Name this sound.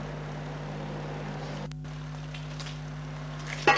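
hum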